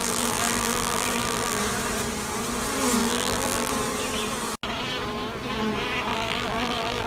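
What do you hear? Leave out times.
Honeybees buzzing at a hive entrance.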